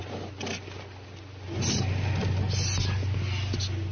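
Madagascar hissing cockroach giving two short, faint hisses, about two and three seconds in, as it is grabbed by hand. Faint rustling of handling in the tank comes between them.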